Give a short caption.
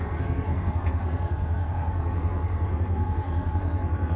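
CSX diesel-electric yard locomotives running.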